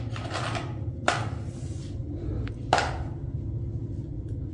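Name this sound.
handling noise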